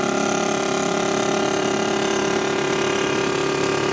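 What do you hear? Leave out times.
Motorcycle engine of a tricycle (motorcycle with sidecar) running steadily at an even speed, heard from inside the sidecar.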